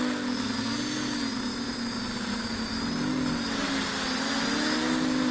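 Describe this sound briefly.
TBS Discovery quadcopter's four brushless motors and propellers buzzing, heard from the camera on board, the pitch rising and falling as the throttle changes, over a hiss of rushing air.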